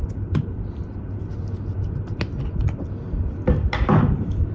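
Sparse small clicks and taps of a wristwatch case and small hand tools being handled on a bench mat, with two louder knocks close together near the end.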